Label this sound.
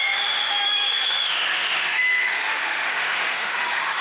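audience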